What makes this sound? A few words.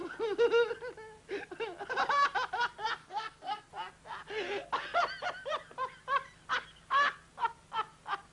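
laughter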